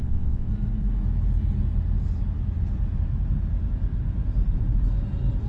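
Steady low rumble of a car's engine and tyres heard from inside the cabin.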